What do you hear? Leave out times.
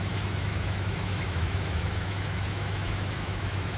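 Heavy rain falling steadily, an even hiss.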